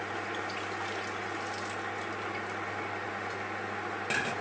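Cooking water being poured off a pot of boiled potatoes, a steady rushing of liquid over a constant low hum, with a single knock about four seconds in.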